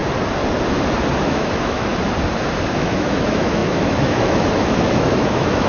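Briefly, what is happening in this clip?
Steady rushing wash of ocean surf on the beach, swelling slightly a few times.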